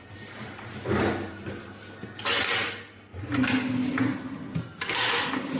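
Sliding wardrobe doors being rolled along their track several times. It comes as repeated sweeps of rolling noise, one ending in a sharp knock about two and a half seconds in.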